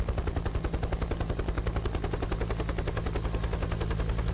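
Bell UH-1 Huey helicopter hovering low, its two-blade main rotor beating in a fast, even chop of about ten beats a second over a steady low hum.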